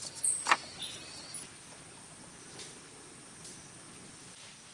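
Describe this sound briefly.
Hand work on split bamboo and sticks.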